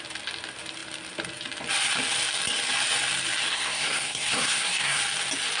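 Leftover rice frying and sizzling in a metal kadhai as it is stirred, with scattered clicks and scrapes of the spatula on the pan. The sizzle gets much louder about one and a half seconds in.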